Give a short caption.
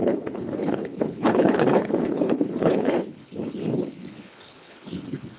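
Gusty breeze buffeting the microphone, rising and falling.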